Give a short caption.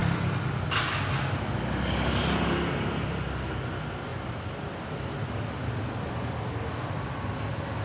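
Street traffic on a city boulevard, with a heavy motor vehicle passing close by.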